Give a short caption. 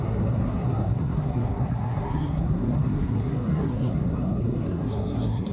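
Steady low rumble of riding a scooter through dense traffic, heard from a helmet-mounted camera: wind and engine noise mixed with surrounding motorbikes and cars. A few faint, brief high-pitched tones come through.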